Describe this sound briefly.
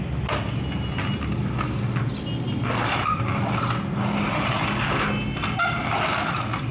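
Plastic toy pickup truck pushed back and forth by hand across a hard tabletop: its wheels rolling and rattling in uneven stretches, with a few sharp knocks and clicks, over a steady low hum.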